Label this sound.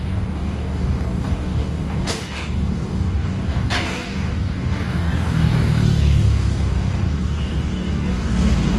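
truck engine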